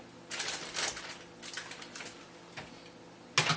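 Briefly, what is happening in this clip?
Kitchen handling sounds: irregular knocks, clacks and scrapes as a knife and a plastic bowl are moved about and sliced leeks are scraped off a plastic cutting board into the bowl, over a steady low hum.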